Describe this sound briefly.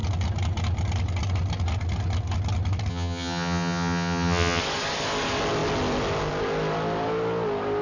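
A 1969 Camaro radial drag car's engine idling loud and lumpy at the starting line.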